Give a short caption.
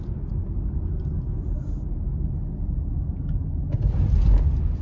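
Road noise inside a moving car: a steady low rumble of engine and tyres on wet pavement.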